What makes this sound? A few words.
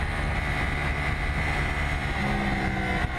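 motorcycle engine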